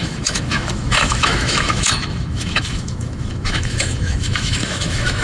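A 5 mm Allen wrench unscrewing the bash-plate bolts of an electric dirt bike: scattered small metallic clicks and ticks of the key against bolts and frame, the sharpest about two seconds in, over a low steady rumble.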